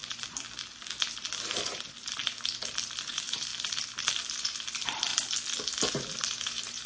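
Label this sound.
frying pan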